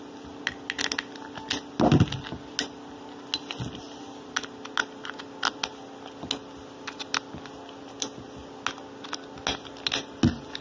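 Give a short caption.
Small screwdriver unscrewing the screws from a 3x3 speedcube's plastic core: irregular small sharp clicks.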